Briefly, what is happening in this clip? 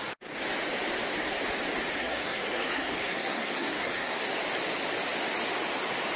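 Mountain stream rushing over rocks: a steady rush of water.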